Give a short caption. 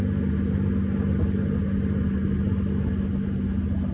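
Motor yacht running at speed: the steady drone of its engines over the rush of the churning wake, with wind on the microphone.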